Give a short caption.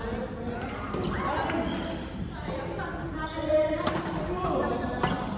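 A badminton doubles rally in a large, echoing sports hall: a series of sharp racket strikes on the shuttlecock at irregular intervals.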